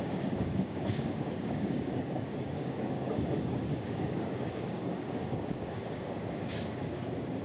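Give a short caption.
Wheels of an ICF passenger coach running over the track, heard from the open coach doorway.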